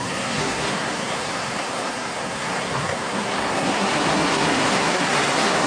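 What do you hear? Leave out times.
Ocean waves washing up on a sandy beach: a steady rushing hiss that swells and falls back in three slow surges.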